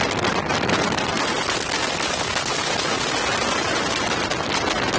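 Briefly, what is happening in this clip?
Loud, steady rush of wind buffeting the action camera's microphone during a skydive.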